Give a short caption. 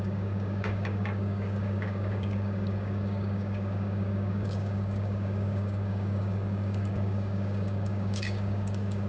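Cooking in a stainless steel frying pan: scattered knocks and clatter of a wooden spoon and food against the pan.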